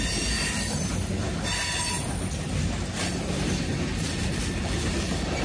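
A Canadian National freight train passing close by, its trailing locomotive going past and then tank cars rolling by, with a steady rumble of wheels on rail. Thin high wheel squeals come and go.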